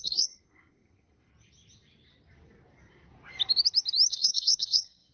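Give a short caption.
Male minivet (mantenan) singing: two quick bursts of rapid, rising whistled notes.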